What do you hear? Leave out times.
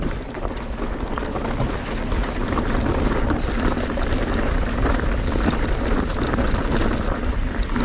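Mountain bike riding down a loose, rocky trail: tyres crunching over gravel and stones and the bike rattling with many small knocks, over a steady wind rumble on the microphone.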